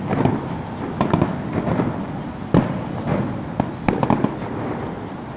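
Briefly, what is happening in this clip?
Aerial fireworks bursting.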